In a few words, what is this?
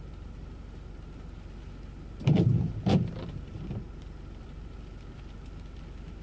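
car interior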